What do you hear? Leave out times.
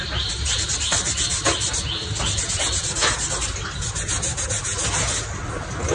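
Charcoal scratching and rubbing on drawing paper in quick, short repeated strokes as an area of a drawing is shaded.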